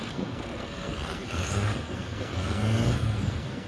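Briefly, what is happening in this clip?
Speedboat engines running at speed, with water rushing and wind buffeting, louder in surges.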